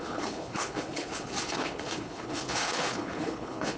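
Soft protective wrap on a new iMac rustling and crinkling as hands work it loose, with a couple of sharper rustles about two and three seconds in.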